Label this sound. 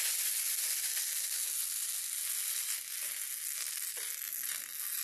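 frying eggs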